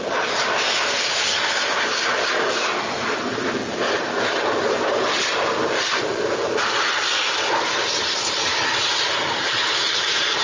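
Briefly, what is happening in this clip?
Pet grooming blower blowing a steady rush of air through its corrugated hose onto a cat's wet fur, the hiss changing in tone as the nozzle moves over the coat.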